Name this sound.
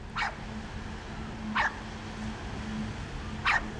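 animal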